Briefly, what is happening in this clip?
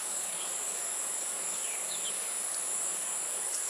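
Evening chorus of insects such as crickets, a steady high trilling, with scattered short bird chirps over it.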